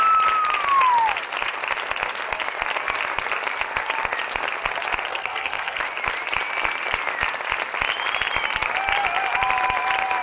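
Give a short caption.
Audience applauding steadily.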